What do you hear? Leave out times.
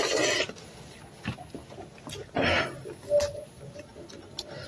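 Close-up eating sounds of boiled crawfish: chewing.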